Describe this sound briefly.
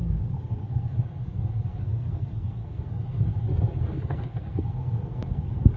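Car engine and road rumble heard from inside the cabin while driving.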